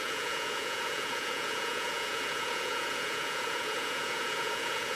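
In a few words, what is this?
hair dryer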